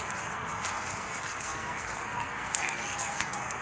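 Steady outdoor background noise with faint scattered ticks and a brief faint tone about two seconds in.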